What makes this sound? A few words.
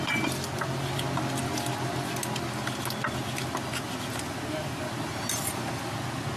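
fork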